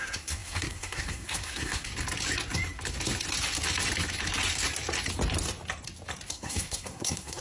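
Rapid, dense clatter of many cats' claws and paws scrabbling against a wooden cabinet door and hardwood floor as the cats push out, thinning near the end.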